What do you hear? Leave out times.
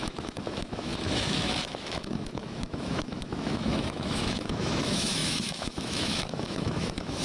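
Firecrackers packed into a burning Ravana effigy going off in a dense, unbroken barrage: many sharp bangs over continuous crackling.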